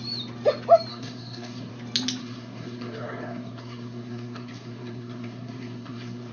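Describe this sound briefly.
Dogs whining and whimpering in short high glides now and then, over a steady low hum, with a few sharp clicks in between.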